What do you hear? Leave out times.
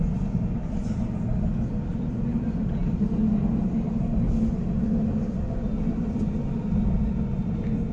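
Electric low-floor tram (Alstom Citadis) running along its track, heard from inside the passenger cabin: a steady low rumble with a faint whine that slowly shifts in pitch.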